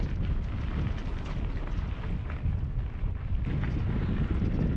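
Wind buffeting the microphone of a camera on a moving gravel bike, a loud, steady low rumble, with the tyres rolling over the gravel road underneath.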